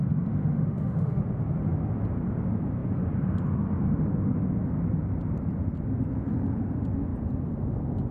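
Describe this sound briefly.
A departing Boeing 737-800's CFM56 jet engines, heard as a steady low rumble.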